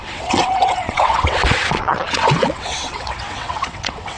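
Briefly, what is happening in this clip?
Water splashing and sloshing as young fur seals swim up against an inflatable boat.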